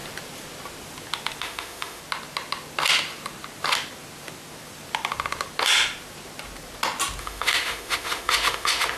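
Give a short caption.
Irregular small clicks, taps and rustles from working a hot glue gun and handling a latex-and-foam prop, with a few louder knocks spread through.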